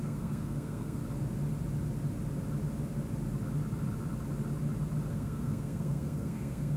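Steady low rumble with a constant hum, unchanging and with no clear events.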